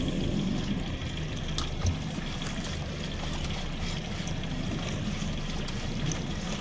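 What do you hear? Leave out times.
Water slapping and trickling against a small boat's hull.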